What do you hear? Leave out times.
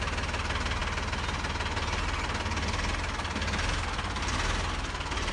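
Ford 3600 tractor's three-cylinder diesel engine running steadily.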